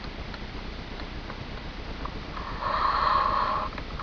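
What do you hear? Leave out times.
Woodpecker hammering on a dry tree in short runs of rapid knocks, the dry wood ringing at a steady pitch.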